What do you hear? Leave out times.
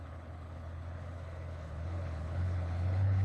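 Toyota Land Cruiser HJ60's straight-six diesel engine working hard off-road in deep sand.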